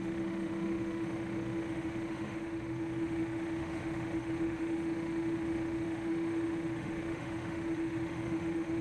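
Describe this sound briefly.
Jet airliner cabin noise while taxiing: a steady rushing hum with a constant droning tone.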